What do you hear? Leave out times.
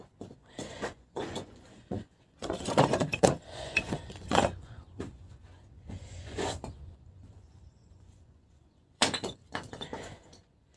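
Pieces of wood knocking and clattering as they are handled: a long run of irregular sharp knocks.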